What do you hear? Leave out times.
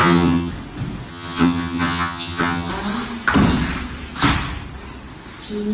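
Wrestlers' bodies thudding and scuffling on interlocking foam mats during a takedown.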